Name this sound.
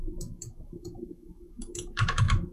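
computer mouse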